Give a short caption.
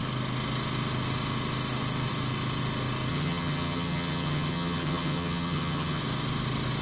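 An engine idling steadily, a constant low hum with steady overtones that does not change.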